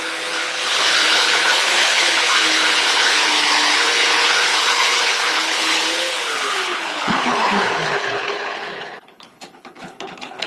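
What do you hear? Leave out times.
Angle grinder with a plastic paint-removal fleece disc running steadily, stripping paint off motorcycle fork legs: a steady motor whine under a hiss that swells each time the disc is pressed against the metal.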